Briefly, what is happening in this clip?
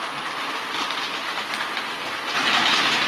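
OO gauge model Class 375 Electrostar train running on model railway track.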